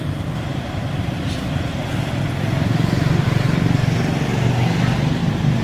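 A steady low engine hum, with a short sharp click near the end.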